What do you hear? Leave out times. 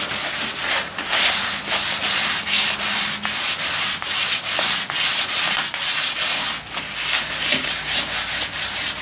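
Hand dry-sanding the black-painted front fender of a Volkswagen Rabbit Mk1 with 320-grit sandpaper: rapid back-and-forth rubbing strokes, knocking the bumpy paint texture down.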